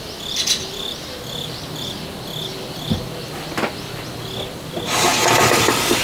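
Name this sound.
insects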